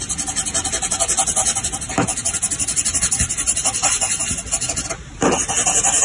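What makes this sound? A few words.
pencil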